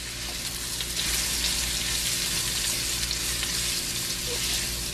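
Zucchini noodles and mushrooms sizzling in hot sunflower oil in a small wok while being stirred and tossed with a wooden spatula. A steady hiss that grows louder about a second in.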